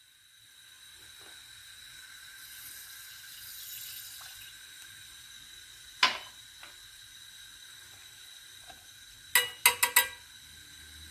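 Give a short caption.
A wire whisk stirring milk pudding mixture in a stainless steel pot, with irregular sharp clinks of metal and glass against the pot over a steady faint hum.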